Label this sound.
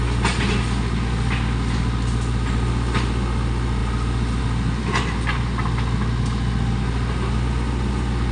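excavator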